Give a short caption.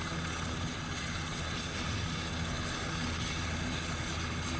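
Military transport helicopter running on the ground, its turbine engines and rotor giving a loud, steady whine and drone.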